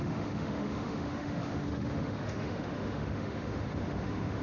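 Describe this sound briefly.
Passenger ferry's engine running, a steady low drone.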